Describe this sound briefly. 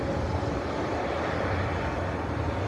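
Amtrak passenger train pulling away, a steady low rumble that slowly fades as it recedes.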